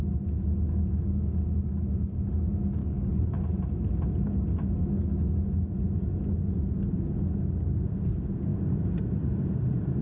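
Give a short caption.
Cabin noise aboard an Airbus A340-600 at takeoff thrust: a loud, steady rumble from its four Rolls-Royce Trent 500 engines and the rushing air.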